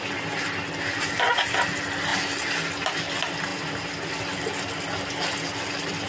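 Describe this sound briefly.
Chicken pieces sizzling in oil in a nonstick pan, with a slotted spatula scraping and clicking against the pan as it stirs, over a steady low hum.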